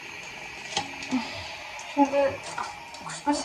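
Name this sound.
room tone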